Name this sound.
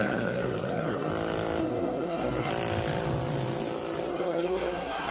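engine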